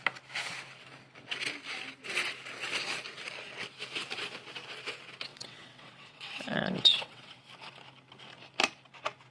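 Corrugated paper crinkling and rustling in the hands while paper fasteners are pushed through punched holes in the hat, in small irregular crackles. A short, louder low sound comes about seven seconds in, and a sharp click near the end.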